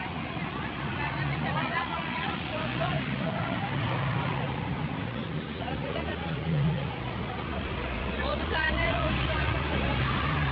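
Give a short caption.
Busy street: crowd chatter and scattered voices over the steady hum of bus engines running nearby.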